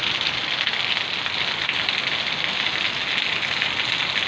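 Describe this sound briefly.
Heavy rain falling steadily in a constant, even hiss, with water pouring off the edge of a corrugated roof.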